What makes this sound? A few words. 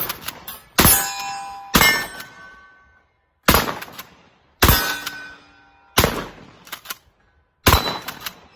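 shotgun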